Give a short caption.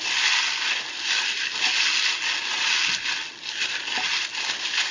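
Dry roasted seaweed (gim) crackling and crinkling as a hand in a plastic glove crushes and tosses it in a glass bowl, loud and dense.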